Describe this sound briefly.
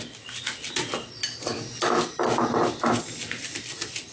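Silicone spatula working a thick oat-cheese paste around a glass bowl: many short taps and sticky scrapes.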